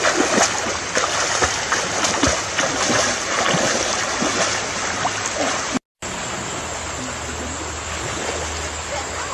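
Legs splashing through knee-deep muddy river water as people wade, with many short sloshes. About six seconds in this gives way to a steady wash of moving river water with a low hum underneath.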